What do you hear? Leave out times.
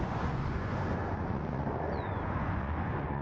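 Turbofan jet airliners, regional jets and a Boeing 737, passing low overhead on landing approach. Their engines make a steady loud roar with a whine that slowly falls in pitch as each aircraft goes by.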